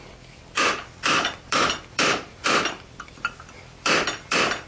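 Hand hammer striking a round punch driven into the glowing eye of a 4140 steel hammerhead on the anvil, stretching the punched hole larger. Sharp ringing blows about two a second: five, a short pause, then five more.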